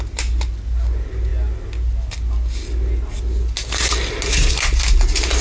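Small plastic zip-lock bag of diamond painting drills handled and turned in the hands, crinkling with faint crisp clicks that get busier and louder about three and a half seconds in.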